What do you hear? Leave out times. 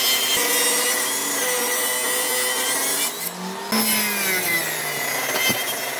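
Table saw blade ripping lengths of timber lengthwise, a dense cutting noise that breaks off briefly a few times.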